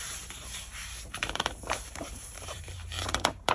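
Paper rustling and crackling as a page of a large paperback book is turned by hand, in two clusters of short crisp crackles, about halfway through and again near the end.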